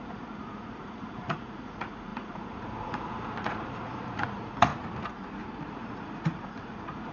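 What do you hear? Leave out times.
Irregular light clicks and taps of a small screwdriver and fingers on a laptop's keyboard keys.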